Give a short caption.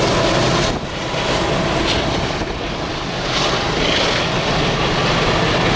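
Two BNSF diesel locomotives at the head of a coal train passing close by.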